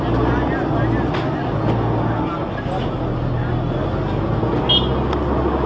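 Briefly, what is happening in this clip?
A motor vehicle's engine running steadily close by, a low even hum, with people's voices talking underneath.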